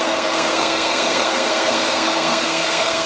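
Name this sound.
angle grinder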